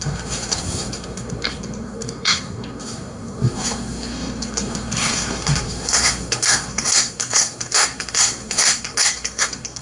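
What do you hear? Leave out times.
Kitchen handling noises: scattered knocks and clatter of cookware.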